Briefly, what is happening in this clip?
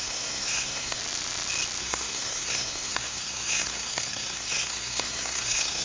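Steady hiss of a small camera's own microphone hanging from a kite.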